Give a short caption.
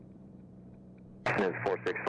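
Beechcraft Bonanza's six-cylinder piston engine and propeller droning steadily, heard inside the cockpit in level, unchanging cruise power.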